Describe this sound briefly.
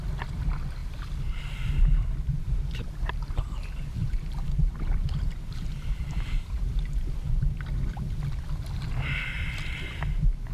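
Sea kayak paddling.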